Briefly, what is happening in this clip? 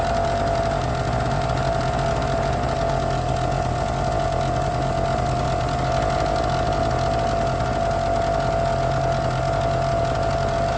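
Motorboat engine running steadily and loudly: a constant high whine over a low rumble.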